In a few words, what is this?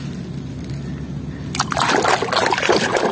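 water splashing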